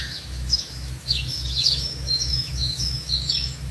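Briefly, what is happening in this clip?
Many small birds twittering and chirping in a dense, continuous chorus, heard faintly over a low steady rumble.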